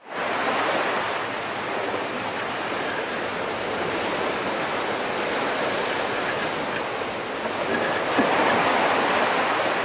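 Steady rushing of open-ocean waves, beginning after a moment of silence and swelling slightly about eight seconds in.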